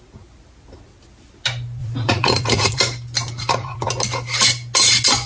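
A canning lid and metal screw band being set on and screwed down onto the threads of a glass pint mason jar: a quick run of metal-on-glass scraping and clicking that starts about one and a half seconds in and is loudest near the end, over a steady low hum.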